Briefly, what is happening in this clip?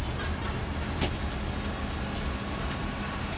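Coach engine running steadily at road speed with tyre and road noise, heard from inside the cabin beside the driver: an even, unbroken low drone.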